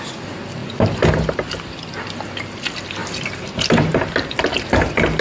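A pot of mung bean and sweet potato leaf stew being stirred: liquid sloshing, with clicks and knocks of the spoon against the metal pot in bursts about a half, three and a half and four and a half seconds in.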